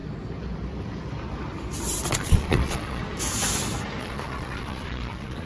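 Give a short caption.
Paper brochure pages being handled and turned: several short rustles and slides of paper.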